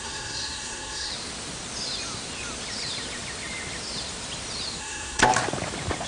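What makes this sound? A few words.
bow shot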